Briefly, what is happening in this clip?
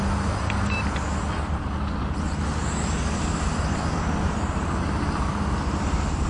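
Wind buffeting the microphone in a breeze of about 15 mph: a steady, flickering low rumble under an even rushing hiss.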